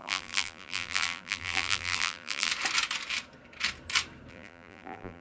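A 4x4 Rubik's cube being turned quickly through an algorithm: a fast run of plastic clicks and clacks as its layers snap round, which stops about four seconds in.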